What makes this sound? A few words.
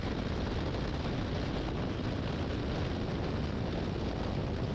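excavator engine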